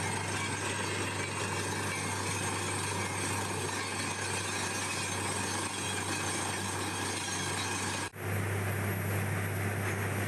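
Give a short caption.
Truck-mounted borewell drilling rig running: a loud, steady heavy engine and air-compressor drone under a constant hiss as it drills the bore.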